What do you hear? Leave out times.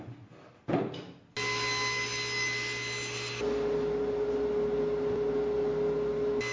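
Woodworking power tools running in two long stretches, with wooden knocks and clicks of parts being handled before, between and after.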